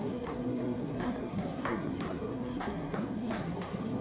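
Table tennis rally: the ball clicking off paddles and bouncing on a JOOLA table, a quick steady run of light knocks about three a second.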